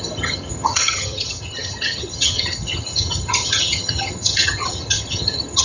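Footsteps on a tiled walkway: light, irregular clicks, with one sharper click about a second in, over a steady high-pitched whine.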